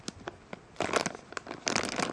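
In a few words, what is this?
plastic bag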